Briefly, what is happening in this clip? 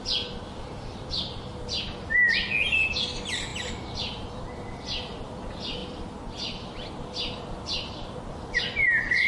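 House sparrows chirping.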